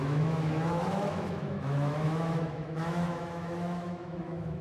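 Mini monster truck's engine revving as it drives, its pitch climbing twice with a sudden drop between, then running lower and steadier near the end.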